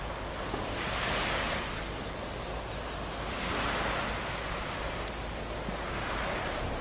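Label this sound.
sea waves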